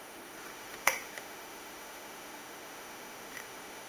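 Spice jars being handled: one sharp click about half a second in and a fainter click just after, over a steady background hiss.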